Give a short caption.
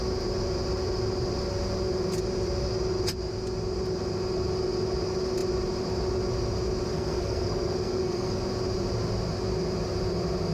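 Cockpit noise of an A-10 Thunderbolt II: its twin TF34 turbofan engines and airflow as a steady drone with a constant whine over a low rumble.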